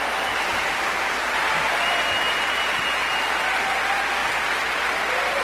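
Large audience applauding steadily in a big concert hall.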